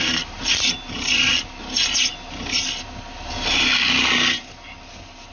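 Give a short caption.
Turning tool scraping and cutting spinning wood on a lathe in repeated passes.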